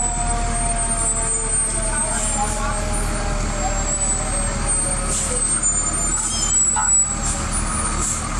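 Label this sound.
fire engine siren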